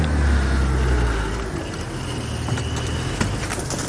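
Open safari game-drive vehicle's engine running as it drives off-road through the bush. The low engine note is strongest in the first second or so, then eases.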